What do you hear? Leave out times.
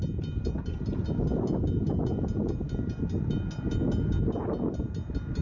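Long intermodal freight train rolling past, a steady heavy rumble of wheels on rail with rapid, regular clicking.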